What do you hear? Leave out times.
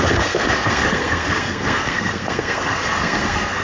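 Snow shovel blade dragging and scraping through snow, heard through a camera mounted on the shovel as a steady rushing scrape.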